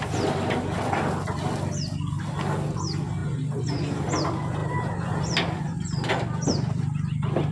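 Small birds chirping: short falling chirps every second or so, over a steady low hum, with a few sharp knocks in the second half.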